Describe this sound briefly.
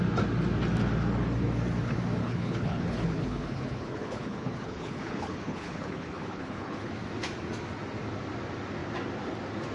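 MBTA Green Line light-rail car running into its last stop.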